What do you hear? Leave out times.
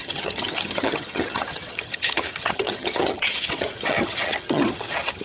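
Footsteps and handling on broken concrete rubble: irregular small crunches, scrapes and clatters of debris, wood and cloth.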